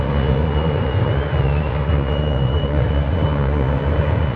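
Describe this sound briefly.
Airbus A321 jet engines at takeoff power on the takeoff roll, a steady distant roar heavy in the low end.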